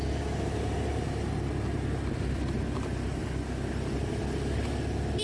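Motor vehicle engine running steadily with road rumble while moving, and one short horn beep near the end.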